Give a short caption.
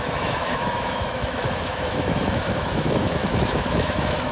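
Bobcat compact track loader's diesel engine running under load as it pushes and grades dirt, with repeated clanks and rattles from its tracks and bucket.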